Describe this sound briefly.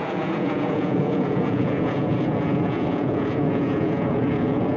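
F/A-18E/F Super Hornet's twin General Electric F414 turbofan engines running loud and steady as the jet pulls a hard banking turn overhead.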